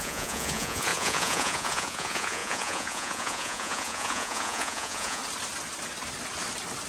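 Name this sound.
rain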